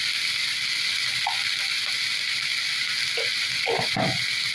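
Shredded cabbage, carrot and capsicum sizzling steadily as they fry in an iron kadhai, with one sharp knock about four seconds in.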